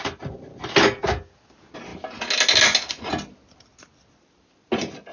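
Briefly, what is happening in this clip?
A screwdriver scraping and prying at the bent tabs of an old sheet-steel toy truck, with irregular sharp metal clicks and knocks as parts are worked loose and handled.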